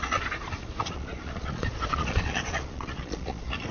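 Staffordshire bull terrier panting in short, irregular breaths.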